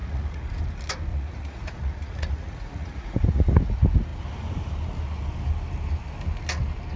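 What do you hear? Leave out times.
Car driving along at road speed: a steady low rumble of engine and road noise.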